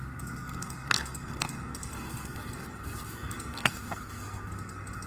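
Pages of a glossy photo book being turned by hand, with a few short crisp snaps of paper about a second in and again past the middle, over a faint steady hum.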